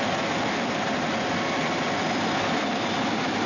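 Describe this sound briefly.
Helicopter in cruising flight, heard from inside the cabin: a steady drone of engine and rotor noise with several held whining tones above it.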